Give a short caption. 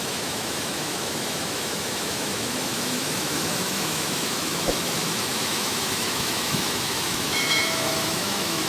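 A normally dry rocky ravine in flood: muddy floodwater rushing over rocks in a steady, loud, unbroken rush.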